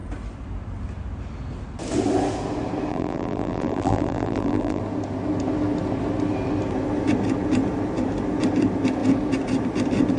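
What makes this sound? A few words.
lathe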